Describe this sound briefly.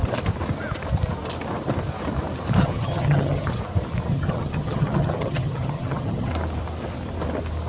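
Wind buffeting the microphone in uneven low rumbles, with scattered light clicks and rustles from hands working the rigging: a shackle and rope at the foot of a dinghy mast.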